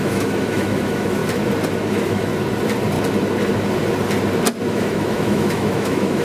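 Miele PT 7131 tumble dryer running with a steady motor and fan hum, and one sharp click about four and a half seconds in as a heating-element contactor pulls in. The dryer blows cold air first, then switches on the heater relays once it has confirmed that air is circulating.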